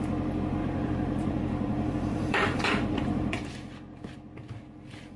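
Small wire whisk working crumbly almond-flour pie dough in a plastic mixing bowl, with two sharp knocks against the bowl a little past halfway and a lighter one just after. A steady low hum runs underneath and fades out near the end.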